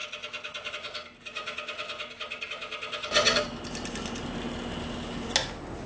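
Scroll saw cutting a polycarbonate sheet, heard sped up as a fast, evenly pulsing buzz. A little over halfway it changes to a steadier, noisier cutting sound with a brief loud burst, and a sharp click comes near the end.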